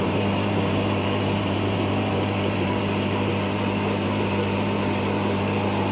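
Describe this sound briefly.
Aquarium pump humming steadily under a constant hiss.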